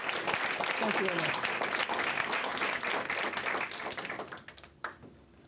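Audience applauding, a dense patter of many hands clapping that fades out about four and a half seconds in.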